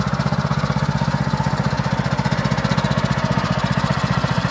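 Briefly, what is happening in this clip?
Small walk-behind tractor engine running steadily, with a rapid, even pulsing beat.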